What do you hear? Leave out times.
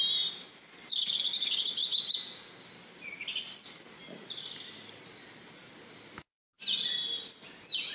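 Chicks peeping in repeated bursts of high, downward-gliding chirps.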